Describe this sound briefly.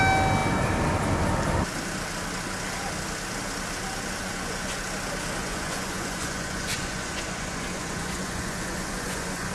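Outdoor street ambience with road traffic.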